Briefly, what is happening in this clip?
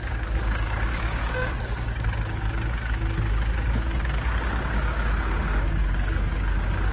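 Engine of a Hoa Mai dump truck running steadily while it tips a load of soil with its bed raised. There are a few sharp knocks.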